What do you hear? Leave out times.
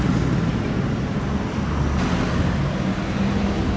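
Porsche 911 sports cars driving in city traffic, their flat-six engines over a steady wash of road noise.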